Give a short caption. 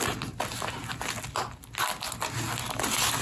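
Plastic bubble mailer crinkling and crackling as it is handled and slit open along its sealed edge with a utility knife, in irregular short rustles and clicks.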